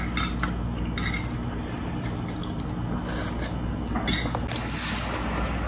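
Metal cutlery clinking and scraping on a plate: a few light, sharp clinks, the loudest a little over four seconds in.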